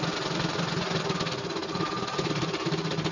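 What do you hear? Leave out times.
CNY E900 computerized embroidery machine stitching out a design.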